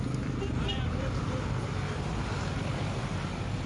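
Busy street ambience: a steady low rumble of road traffic and a nearby minibus, with the indistinct chatter of people around.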